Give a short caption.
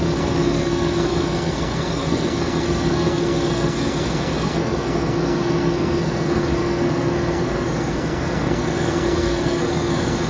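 Heavy CNC lathe running while it turns a steel roll shaft: a steady hum at one pitch.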